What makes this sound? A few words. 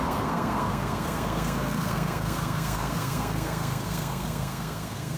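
motor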